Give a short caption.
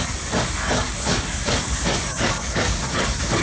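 Detroit & Lima Northern 4-4-0 steam locomotive working a passenger train, its exhaust chuffing in a steady rhythm that grows louder as it approaches.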